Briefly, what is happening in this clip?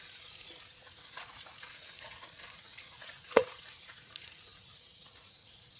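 A knife cutting at bamboo shoots in dry bamboo leaf litter.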